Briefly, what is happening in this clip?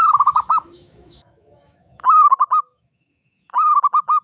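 Zebra dove (perkutut) singing: short bursts of quick, rapidly repeated cooing notes.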